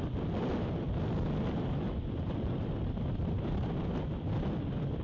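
Wind blowing across an outdoor camera's microphone: a loud, steady rush of noise, heaviest in the low end.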